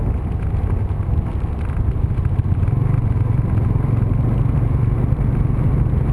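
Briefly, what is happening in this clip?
Motorbike engine running steadily while riding along, mixed with wind noise on the microphone.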